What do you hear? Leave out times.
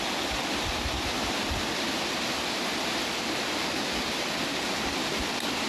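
Steady hiss of running water from a mountain creek and springs.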